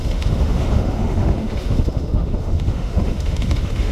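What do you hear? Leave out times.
Yeti SB6 mountain bike descending a dirt jump trail at speed: tyres rolling over dirt and gravel, with a steady low rumble of wind on the microphone and frequent small clicks and rattles from the bike over the bumps.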